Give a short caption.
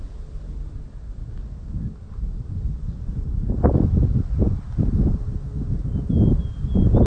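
Wind buffeting the microphone in a 15 to 20 mph breeze.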